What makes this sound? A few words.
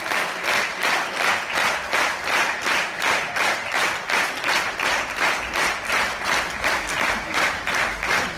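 audience applause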